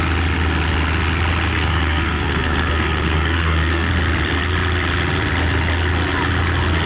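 1951 John Deere AR's two-cylinder engine idling steadily, with a strong low hum and no change in speed.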